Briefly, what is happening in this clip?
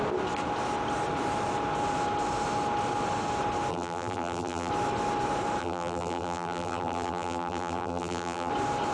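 Airbrush spraying paint: a steady hiss of compressed air with a constant single tone running under it.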